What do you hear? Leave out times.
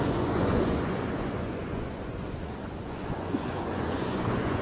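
Ocean surf breaking and washing up a sand beach.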